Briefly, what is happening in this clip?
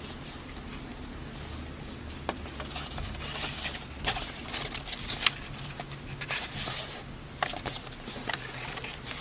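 A strip of paper being folded and creased by hand: faint, irregular rustling and crinkling of the paper, with a few sharper crackles.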